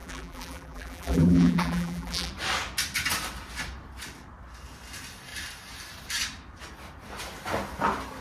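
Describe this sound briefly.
Handling noises as a board template is pressed and fixed against a wall.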